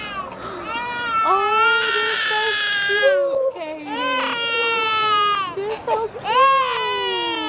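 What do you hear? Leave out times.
Toddler crying hard right after having his ears pierced: a run of about five long, high wails with short catches of breath between them.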